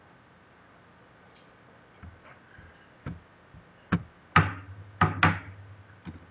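An irregular run of sharp knocks, starting about two seconds in, several close together with the loudest about halfway through, each ringing briefly.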